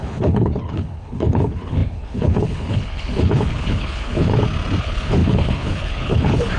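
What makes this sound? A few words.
car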